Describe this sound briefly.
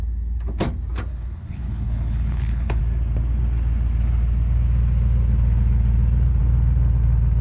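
1972 Chevrolet C20 pickup's engine idling steadily.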